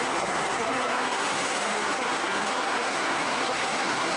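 Steady rushing running noise of a Hong Kong double-deck tram in motion, heard from on board, mixed with street traffic noise.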